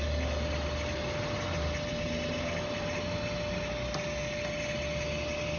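Fuel-injector test bench running at 3 bar: its pump and a Honda XRE 190 Keihin injector spray test fluid into a graduated cylinder, giving a steady hiss with a constant mid-pitched whine. A low hum underneath fades about one and a half seconds in.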